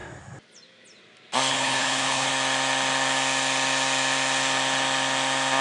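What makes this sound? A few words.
tire inflator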